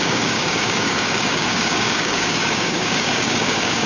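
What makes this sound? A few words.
motorcycle engines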